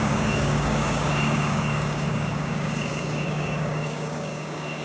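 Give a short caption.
A heavy truck's diesel engine fades away. After a sudden cut, a Hino truck and trailer approaches with a steady low engine drone and tyre noise on the wet road.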